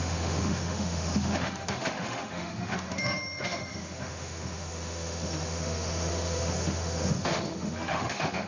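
Komatsu PC200 hydraulic excavator's diesel engine running steadily under load as the bucket digs through soil, roots and brush. Scattered sharp cracks and knocks come through, about one and a half seconds in, around the middle, and several near the end.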